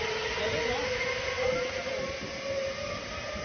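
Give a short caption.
Zipline trolley running along its steel cable, giving a whine that rises slowly and steadily in pitch as it picks up speed.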